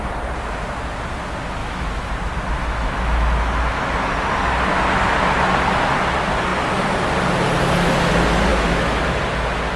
This recording was made using a Zoom H4N. The recorder was positioned under the A38 so echoing traffic can be heard as well as the traffic above. This is one of the crossing points of Devon Wildland- with this level of noise would wildlife use this underpass to cross?...This recording is part of a series of recordings that will be taken across the landscape, Devon Wildland, to highlight the soundscape that wildlife experience and highlight any potential soundscape barriers that may effect connectivity for wildlife.